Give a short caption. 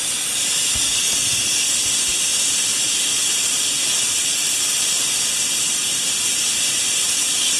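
Compressed air hissing steadily out of an electric wheelbarrow air compressor's tank.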